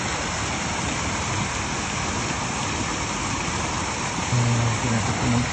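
Steady rush of water from an artificial waterfall spilling into a pond. About four and a half seconds in, a low pitched sound joins it, breaking off and coming back several times.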